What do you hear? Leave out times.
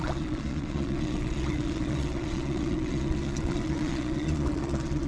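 Fishing boat's engine running steadily, a constant low hum with a droning tone that doesn't change.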